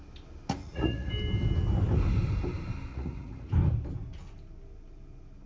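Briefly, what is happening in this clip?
Sotetsu 9000-series train's passenger doors closing at a station stop: a click.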